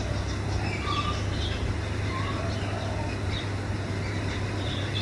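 Scattered short bird chirps in the background, with a louder call about five seconds in, over a steady low hum.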